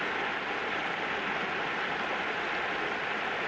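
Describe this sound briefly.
Shallow river water spilling over a low weir and through small rapids: a steady, even rush of running water.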